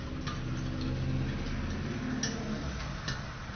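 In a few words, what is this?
spoon in mug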